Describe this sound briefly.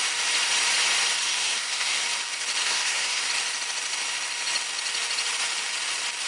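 A 1/2-inch regular (non-hammer) electric drill running steadily, a 1/2-inch carbide masonry bit boring through the far shell of a hollow concrete block wall. It starts suddenly, with a steady motor whine over the scraping of the bit against the concrete.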